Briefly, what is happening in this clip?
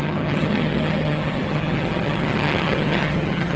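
Cabin noise inside a Scania articulated bus under way: a steady low drone from the engine and drivetrain, mixed with road noise.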